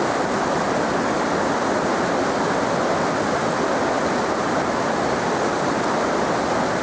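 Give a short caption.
Fast, shallow mountain river rushing over rocks and boulders. The white water makes a loud, steady noise with no let-up.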